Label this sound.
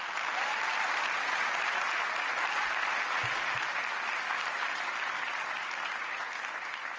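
applause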